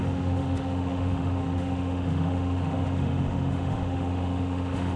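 A fishing boat's engine running with a steady, even drone.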